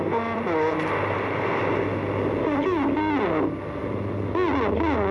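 Mandarin speech from an All India Radio shortwave broadcast, played through a National Panasonic radio-cassette recorder's speaker. The voice sits over a steady low hum and a hiss of static, and the reception is poor.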